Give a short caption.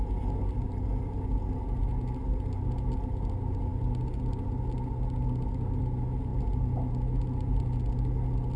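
Outboard motor of a pontoon boat running steadily at low, no-wake speed, heard as a constant low hum from the bow.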